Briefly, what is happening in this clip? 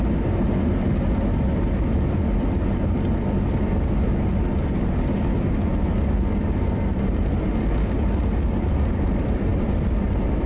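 Airbus A321neo jet engines running at taxi power, heard inside the passenger cabin as a steady low rumble with a faint steady hum above it.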